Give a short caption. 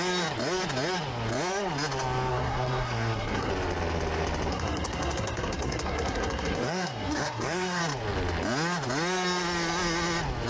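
Motocross bike engine heard from on board, revving up and down over and over as the rider works the throttle round the track, with a few longer stretches held at a steady pitch.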